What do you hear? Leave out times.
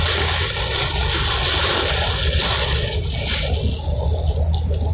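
Water sloshing and a plastic bag rustling as hands work a bag inside a bucket standing in shallow water.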